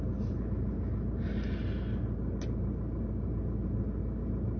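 Steady low rumble of a stationary car's engine idling, heard from inside the cabin, with one faint click a little under halfway through.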